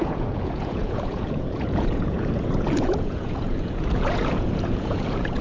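Shallow sea water sloshing and splashing, with several sharper splashes at irregular intervals.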